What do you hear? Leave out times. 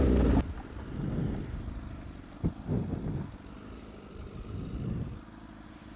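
2016 Honda CBR1000RR inline-four with an aftermarket Toce exhaust, running at low revs.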